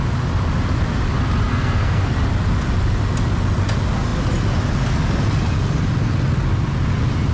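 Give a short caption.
Steady street traffic noise: a continuous low rumble of passing vehicles' engines and tyres.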